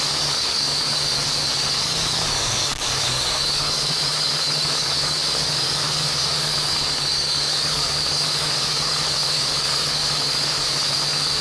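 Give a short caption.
Holy Stone U818A quadcopter's motors and propellers whining steadily in flight, picked up close by the drone's own onboard camera. The high whine wavers slightly in pitch over a steady low hum.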